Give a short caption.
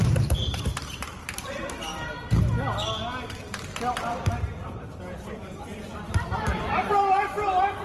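Dodgeballs striking the floor and players during a game: a handful of sharp thuds.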